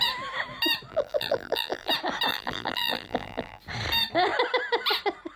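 A dog chewing a squeaky toy bone, its squeaker squealing in quick, pitch-bending squeaks several times a second, loudest over the last second and a half.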